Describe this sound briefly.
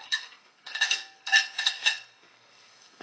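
Metal knife and fork clinking and scraping against a ceramic plate: a quick run of ringing chinks.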